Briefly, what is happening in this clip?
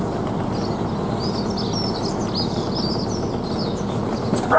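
Small birds chirping over a steady low background noise.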